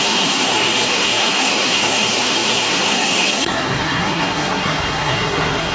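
Steady running noise of shipboard machinery with a constant hum. The sound changes abruptly about four seconds in, and a few light knocks come near the end.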